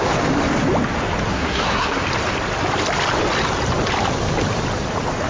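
Choppy sea water washing, with several splashes as seabirds fishing at the surface plunge into and take off from the water.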